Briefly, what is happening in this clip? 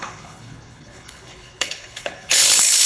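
Impact wrench hammering on a wheel's lug nuts.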